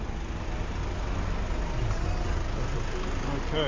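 Road traffic running close by on a city street, with a van's engine behind the rider and a steady low rumble of wind on the microphone while cycling.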